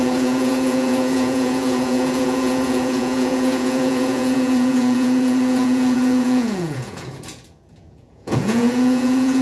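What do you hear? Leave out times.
Countertop blender motor running at a steady speed, blending kale leaves with water into juice.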